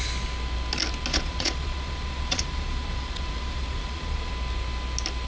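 Scattered light clicks from a computer mouse and keyboard, about half a dozen at irregular intervals, over a faint steady electrical hum.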